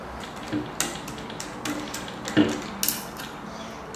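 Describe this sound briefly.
Light metallic clicks and clinks, about six in all.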